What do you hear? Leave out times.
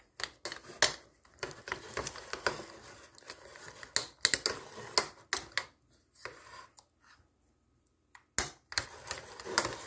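Metal spoon stirring a thick, wet mixture of cottage cheese and chocolate pudding in a ceramic bowl, clinking and scraping against the bowl in irregular taps.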